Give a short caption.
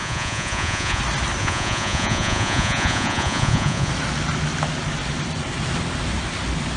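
Street traffic noise as an SOR EBN 11 battery-electric city bus drives past on wet asphalt: tyre hiss over a low electric drive whine that rises and falls in pitch as the bus speeds up and slows.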